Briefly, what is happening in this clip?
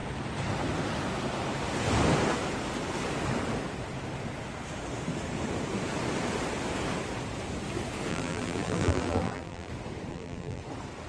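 Ocean surf washing onto a beach.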